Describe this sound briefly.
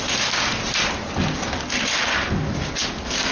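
Bible pages being turned by hand: a string of short papery rustles.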